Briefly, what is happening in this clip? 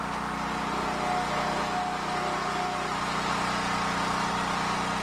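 Generator engine running steadily at a constant speed.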